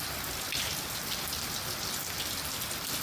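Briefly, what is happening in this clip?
Steady rain falling: an even hiss with scattered louder drops ticking through it.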